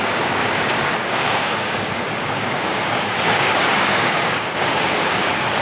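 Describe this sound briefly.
Heavy rain falling steadily, a dense even hiss of water that swells and eases slightly.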